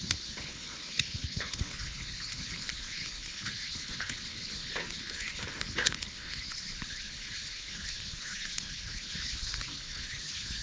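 Small wood campfire crackling and hissing in a metal fire stand. Scattered sharp clicks and knocks come as firewood is gripped and set in with metal fire tongs, most of them in the middle of the stretch.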